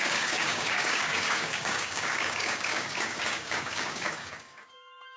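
Audience applauding after a lecture, a dense steady clapping that cuts off suddenly about five seconds in as a keyboard tune begins.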